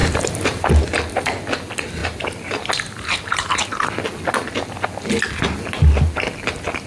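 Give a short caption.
Close-miked eating: a person chewing and biting mouthfuls of rice with chicken liver and gizzard curry eaten by hand, heard as many short mouth clicks and chews.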